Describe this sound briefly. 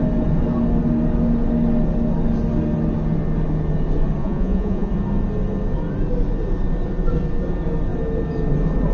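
Inside an Isuzu Novociti Life city bus on the move: the engine and drivetrain run steadily under a low road rumble, their tones gliding slowly in pitch as the bus changes speed.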